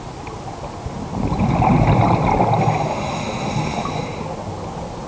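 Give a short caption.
Muffled underwater sound from a scuba diver's regulator: one breath of bubbles gurgling out.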